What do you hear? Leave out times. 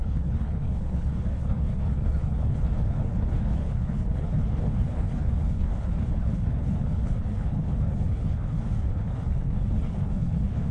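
Semi truck's engine and road noise, a steady low rumble that never breaks.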